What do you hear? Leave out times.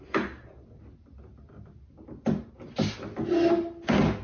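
Handling a wooden board and tightening bar clamps on a CNC router's clamping fixture: a series of short knocks, clicks and scrapes of wood and clamp parts.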